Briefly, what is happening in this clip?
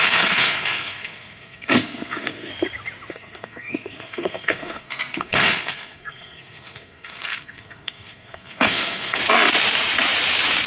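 Long-pole harvesting sickle cutting at oil palm fronds and fruit-bunch stalks in repeated rasping strokes, with the fronds rustling and thrashing and a few sharp cracks. The strokes come in uneven bunches with short pauses between them.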